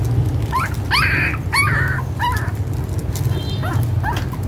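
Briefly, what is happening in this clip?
Newborn puppies squeaking and whimpering as they nurse.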